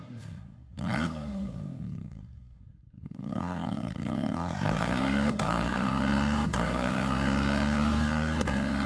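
Suzuki GSX-8R's 776 cc 270-degree parallel-twin with an Akrapovic exhaust, revving. The revs fall, a sharp blip comes about a second in and another rise and fall around four seconds, then a long pull starts about four and a half seconds in, its pitch climbing slowly.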